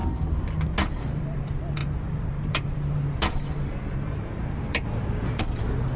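Sharp metal-on-metal hammer blows, about seven at irregular intervals, on a rusty rear brake drum that has a puller fitted to its hub, knocking the stuck drum loose. A steady low hum runs underneath.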